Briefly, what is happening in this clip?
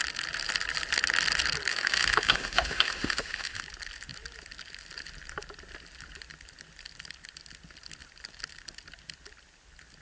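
Rushing hiss of deep powder snow sliding and spraying under a rider carving down a steep slope, mixed with air rushing over a close-up action-camera microphone. It swells and fades with the turns.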